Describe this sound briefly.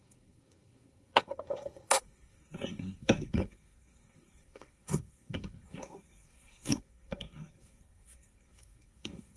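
Slime being worked by hand: a string of short sticky crackles and clicks.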